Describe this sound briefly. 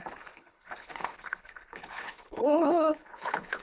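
Footsteps and paws scuffing over leaf litter and grit, a steady patter of small scrapes and clicks.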